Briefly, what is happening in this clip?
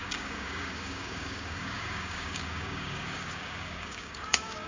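Fingers mixing rice with buttermilk curry on a stainless steel plate: soft squishing with a few light clicks against the plate.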